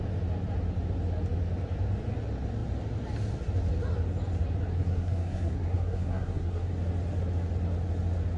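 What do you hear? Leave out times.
City bus running, heard from inside the cabin near the front.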